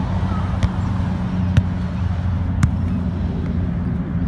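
Soccer ball hitting grass and boot: three sharp thuds about a second apart, then a fainter one, over a steady low hum.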